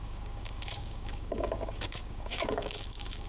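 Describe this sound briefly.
White corn kernels being pushed off a halved cob with the thumbs: irregular crisp snapping and crackling as the kernels break away.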